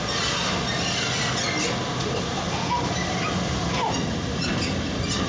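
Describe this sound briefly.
Steam-hauled train, GWR Modified Hall 4-6-0 No. 7903, drifting slowly into a station with the regulator shut. Its wheels rumble on the rails without exhaust beats, with a few short squeals and bursts of hiss.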